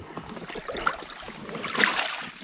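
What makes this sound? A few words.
water splashing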